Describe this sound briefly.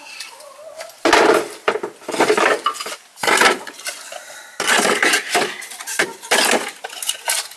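Pieces of split firewood knocking together as they are dropped into a plastic bucket.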